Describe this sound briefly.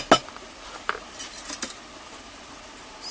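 Scattered light clicks and metallic taps from soldering the coil lead wires on a ceiling fan's stator, with a soldering iron and wires knocking against the metal.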